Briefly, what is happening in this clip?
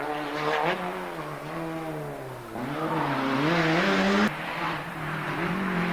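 Rally car engine driven hard on a stage, its note climbing through the revs and dropping again and again as it accelerates, shifts and lifts off.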